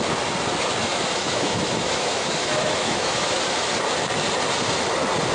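GWR Hall class steam locomotive 5972 Olton Hall approaching along the track, its running sound growing louder towards the end.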